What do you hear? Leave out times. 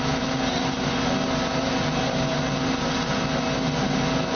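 Steady, unchanging mechanical hum and whine of jet airliner machinery on an airport apron, with several fixed tones over a low rumble.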